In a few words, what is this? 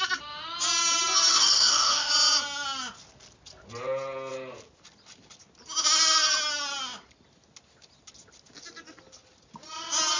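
lamb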